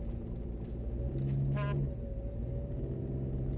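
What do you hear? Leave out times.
Car engine and tyre rumble heard from inside the cabin as the car drives slowly.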